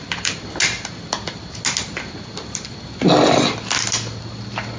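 Steamed lobster tail shell being pulled apart by hand: scattered small clicks and cracks from the shell, with a cluster of them about four seconds in. There is a brief soft rush of noise just before that cluster.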